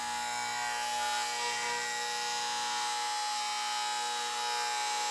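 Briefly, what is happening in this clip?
Corded electric hair clippers with the guards off, buzzing steadily as they cut hair.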